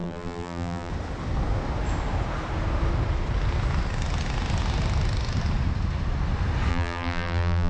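Wind buffeting the microphone over street traffic noise, getting louder about one and a half seconds in.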